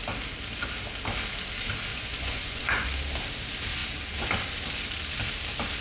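Sliced potatoes with poppy seeds sizzling in mustard oil in a frying pan as they are stirred. Occasional clicks and scrapes of the stirring utensil against the pan sound over the steady sizzle, the sharpest about two and a half seconds in.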